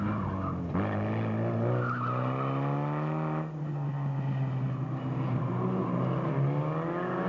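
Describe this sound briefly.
Formula Ford single-seater's engine revving hard and backing off again and again.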